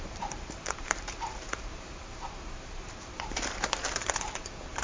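Light scattered clicks and scrapes of a metal seal pick working a rubber oil seal out of a snowblower's aluminium wormcase housing, the clicks coming closer together a little past the middle.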